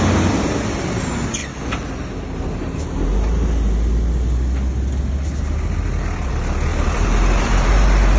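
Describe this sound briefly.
Heavy diesel engine of earthmoving machinery running hard with a deep steady rumble.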